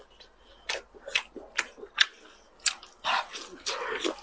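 Close-miked biting and chewing of grilled squid and tentacles, mukbang-style. Sharp mouth smacks and bites come about half a second apart, then a busier stretch of chewing near the end.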